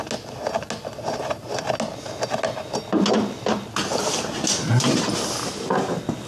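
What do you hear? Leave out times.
Light, scattered metallic clicks and ticks of a small bolt being started by hand into a car engine's plastic timing belt front cover.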